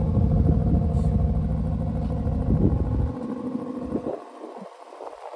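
Aston Martin DB11 engine idling, a steady low note heard close to the rear exhaust outlets. About three seconds in it drops away sharply, leaving a faint hum.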